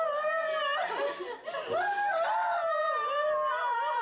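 Women wailing aloud in long, drawn-out cries, several voices overlapping and rising and falling in pitch, with a brief break just before two seconds in.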